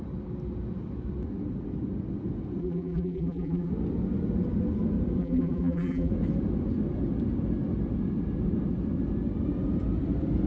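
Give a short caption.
Cabin sound of an Airbus A321-200 airliner: a steady engine hum and rumble while it taxis.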